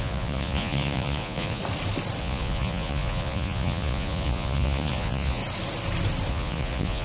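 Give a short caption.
Bicycle riding along a paved trail: steady wind rushing over the microphone and low tyre rumble, with a few brief rattles from the bike.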